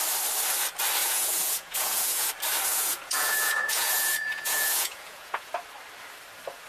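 Airbrush spraying a light coat of paint: a steady air hiss that stops and starts about five times as the trigger is worked, with a faint thin whistle during the last pass. The spraying stops about two-thirds of the way through, leaving only a few faint clicks.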